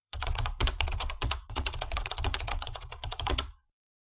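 Computer keyboard typing: a fast run of key clicks, with a brief pause about one and a half seconds in, stopping shortly before the end.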